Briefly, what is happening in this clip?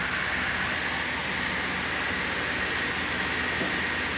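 Steady machine noise from a log sawmill line, with the infeed conveyor and multi rip saw motors running.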